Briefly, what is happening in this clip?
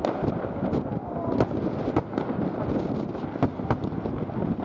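Many New Year fireworks going off across a city at once: a continuous dense crackle and rumble, cut through by frequent sharp bangs.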